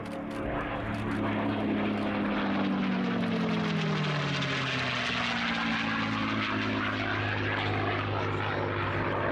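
P-51D Mustang's Packard Merlin V-12 engine and propeller at full display power in flight. The engine note drops in pitch between about one and a half and four and a half seconds in as the aircraft passes, then holds steady.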